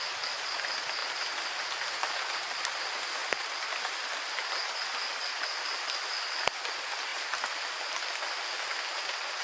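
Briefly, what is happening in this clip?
Heavy rain falling on forest foliage: a dense, steady hiss with scattered sharp drip clicks, over a steady high-pitched whine.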